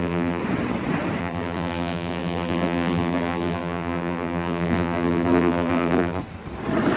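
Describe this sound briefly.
Wind rushing over the microphone and a snowboard sliding and scraping over packed snow as the rider glides downhill.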